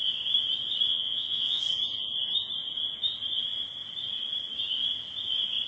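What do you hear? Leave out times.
Spring peeper chorus: many high-pitched peeps overlapping into one steady, shrill band.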